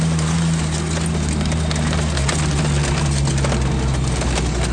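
Jeep Wrangler YJ engine running at a steady low pitch while driving off-road, its note dipping slightly about halfway through, with scattered knocks and clicks over rough ground.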